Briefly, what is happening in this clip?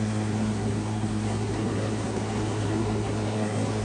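Heavy-duty plastic film crusher line running: a loud, steady machine hum under an even rush of mechanical noise.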